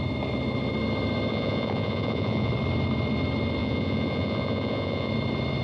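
Steady mechanical drone with a thin, high whine held through it.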